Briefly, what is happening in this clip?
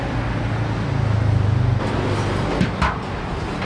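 Street-food stall noise: a steady hum of road traffic, with irregular sharp clinks and knocks of cooking utensils about a dozen times.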